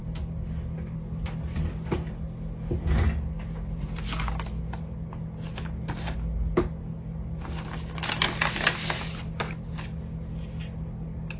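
Paper handling: an envelope being opened and a folded letter taken out and unfolded, with scattered clicks and rustling that is densest about seven and a half to nine seconds in. A steady low hum runs underneath.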